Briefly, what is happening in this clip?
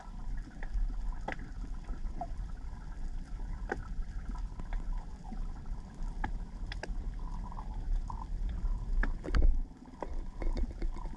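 Underwater sound picked up through a camera's waterproof housing.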